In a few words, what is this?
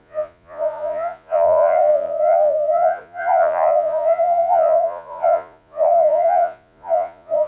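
dog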